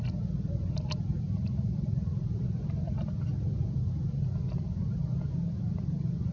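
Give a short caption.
Steady low rumble of a running motor.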